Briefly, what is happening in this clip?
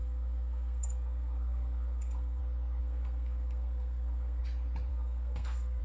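A few faint, scattered computer mouse clicks over a steady low hum.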